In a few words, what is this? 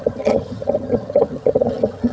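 drum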